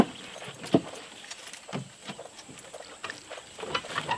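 Irregular short knocks and water splashes as a hooked Papuan black bass is fought to the boat's side, the fish thrashing at the surface near the end.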